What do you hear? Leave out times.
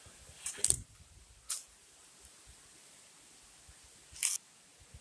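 Handling noise from a phone being moved around while filming.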